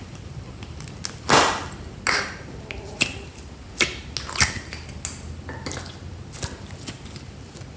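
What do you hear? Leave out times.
Slime being squeezed and pulled by hand from a small plastic container, making scattered sticky pops and squelches.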